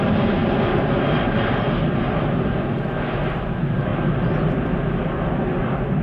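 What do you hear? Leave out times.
A Boeing 747-400F freighter's four jet engines at climb power as it passes overhead after take-off.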